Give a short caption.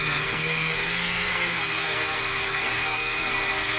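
Handheld rotary tool spinning a polishing wheel against a diecast car's metal base, buffing it with metal polish: a steady high motor whine.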